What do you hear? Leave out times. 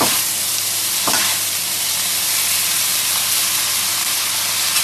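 Shredded cabbage, carrot and vermicelli sizzling as they are stir-fried in a wok, with irregular sharp clanks and scrapes of two metal spatulas against the wok.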